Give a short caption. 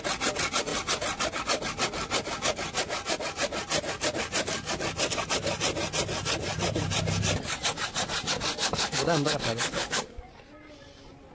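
A hatchet chopping into a bamboo root clump in separate hard knocks, splitting the wood.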